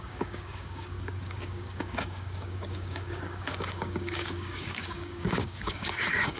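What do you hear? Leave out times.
Scissors cutting and prying at a sealed cardboard box, with scattered clicks, scrapes and taps of the cardboard being handled.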